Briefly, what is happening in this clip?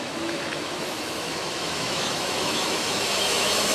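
Hamburg U-Bahn DT2 train pulling away from the platform, its motor whine climbing steadily in pitch as it picks up speed, over wheel-on-rail noise. The sound grows louder as the cars pass.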